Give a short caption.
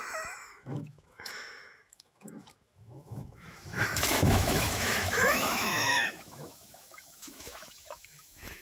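A person jumping off a boat into lake water.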